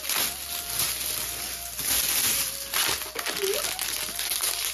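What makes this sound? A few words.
plastic wrapping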